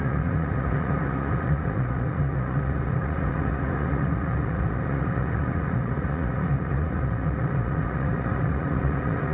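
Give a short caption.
ICP Bingo ultralight's engine and propeller droning steadily in flight, heard inside the cockpit.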